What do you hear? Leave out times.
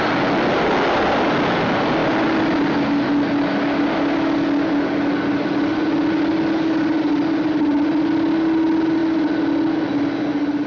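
Jet airliner engines running loud.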